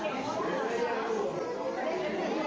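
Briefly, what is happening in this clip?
Indistinct chatter of several people talking at once in a large hall, no single voice clear.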